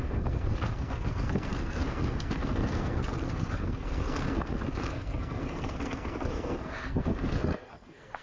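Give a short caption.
Wind buffeting the action-camera microphone and a Giant Reign enduro mountain bike's tyres and frame rattling over a rough dirt trail at speed, with many small knocks and clicks.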